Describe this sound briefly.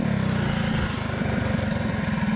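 Pit bike engine under way.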